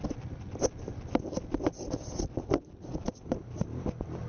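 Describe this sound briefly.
A quad bike engine idling low, under frequent close knocks, scrapes and rustling.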